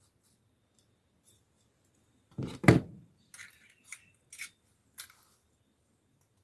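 Hand staple gun being reloaded with a strip of staples: one loud metal clack a little after two and a half seconds in, then several lighter clicks and scrapes as the magazine is worked and closed.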